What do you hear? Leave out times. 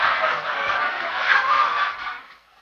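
People laughing in two bouts.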